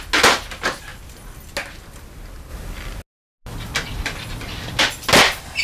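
Skateboard tricks on a concrete floor, twice: each time a sharp snap of the tail hitting the concrete, then a louder clack as the board lands, with a few lighter knocks after. A moment of dead silence separates the two tricks.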